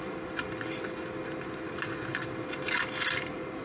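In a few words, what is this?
oil pastels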